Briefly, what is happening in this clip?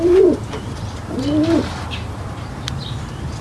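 A bird of the pigeon family cooing.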